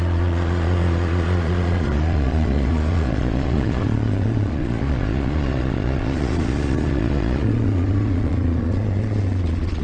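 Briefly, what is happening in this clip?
Yamaha Grizzly ATV engine running steadily under way on a dirt trail, heard from a camera mounted on the machine.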